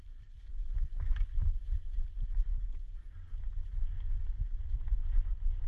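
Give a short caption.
Wind buffeting the microphone of a mountain bike rider's camera during a fast downhill descent, with knocks and rattles from the bike on the rough forest trail.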